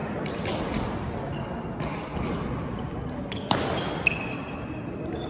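Badminton rally in a gymnasium: sharp racket strokes on the shuttlecock, the two loudest nearly half a second apart near the middle. Sneakers squeak on the court floor just after them, and the hall echoes.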